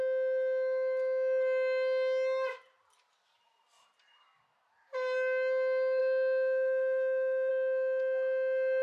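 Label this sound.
conch shell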